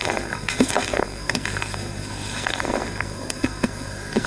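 Spoon stirring damp, coated fishing pellets and groundbait in a bait bowl: irregular clicks and scrapes, a few sharper ones about a second in.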